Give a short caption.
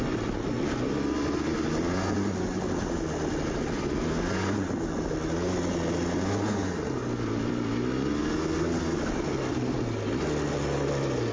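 Yamaha Blaster ATV's two-stroke single-cylinder engine revving up and down over and over as it is ridden along a bumpy dirt trail.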